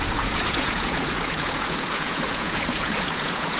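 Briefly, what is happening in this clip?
Shallow mountain stream running over rocks close by, a steady rush of water.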